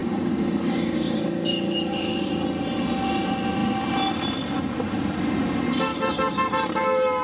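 A procession of motorcycles riding past, engines running steadily, with horns tooting, several short honks in quick succession near the end.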